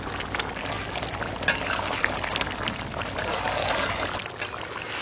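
Potatoes and spiced chopped banana stem cooking in a pan, a steady sizzling, bubbling noise with scattered small clicks.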